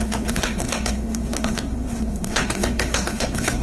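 Tarot cards being handled and laid out on a table: scattered light clicks and rustles, the sharpest in the second half, over a faint steady hum.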